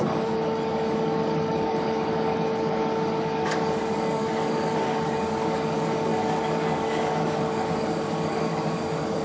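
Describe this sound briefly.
Mazak Super QT 10 M CNC turning and milling centre switched on and running, giving a steady hum with a constant whine.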